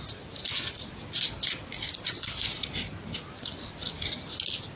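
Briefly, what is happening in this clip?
A teething kitten gnawing on a wooden stick: quick, irregular crunchy clicks of its teeth on the wood, coming in clusters with short quiet gaps between them.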